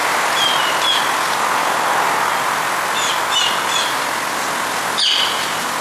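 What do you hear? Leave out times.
Small birds chirping in short repeated calls over a steady outdoor background hiss.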